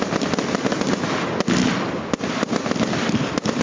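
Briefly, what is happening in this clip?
Fireworks finale barrage: a dense, continuous run of aerial shells and fountains firing and bursting.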